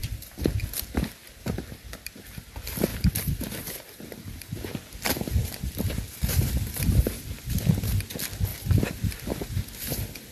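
Footsteps of a person walking over dry ground and grass, a run of irregular dull thuds with small clicks.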